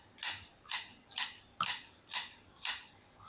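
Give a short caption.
Kitchen knife slicing through food onto a wooden cutting board, one crisp knock per cut.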